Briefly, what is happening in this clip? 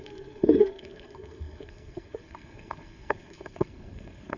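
Underwater spearfishing.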